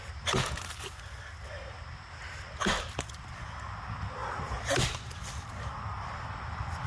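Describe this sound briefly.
Axe chopping into a box elder log.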